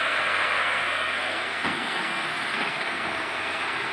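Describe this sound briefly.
Hydraulic excavator's diesel engine running steadily as it digs out the riverbed.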